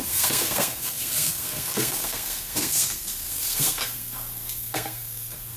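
Rummaging through cardboard boxes and stored belongings: scattered rustles, knocks and clunks at irregular moments, over a steady low hum.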